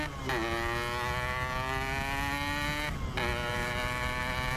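Yamaha RX-King's two-stroke single-cylinder engine pulling under throttle, its note climbing steadily and briefly dropping away twice, about half a second and three seconds in, as the rider shifts up. A low rumble of wind and road noise runs underneath.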